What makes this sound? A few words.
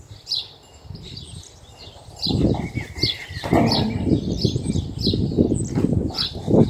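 bird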